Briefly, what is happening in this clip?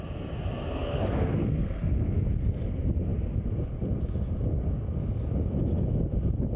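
A few sharp clicks and knocks as a camera on a bicycle is handled.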